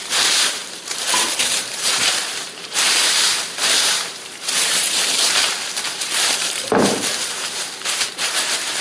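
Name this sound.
paper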